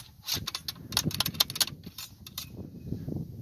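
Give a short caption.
A metal ramrod working in the barrel of a Brown Bess flintlock musket as the charge is rammed home: a quick run of sharp metallic clicks and scraping of rod against barrel, with handling rubs.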